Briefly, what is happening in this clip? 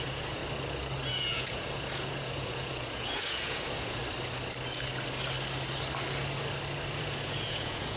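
Outdoor ambience beside a pond.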